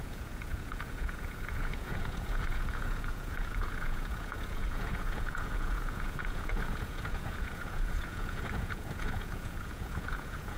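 Mountain bike rolling downhill on a dirt forest trail: a steady rush of tyre noise with bike rattle and many small clicks and knocks from bumps in the ground.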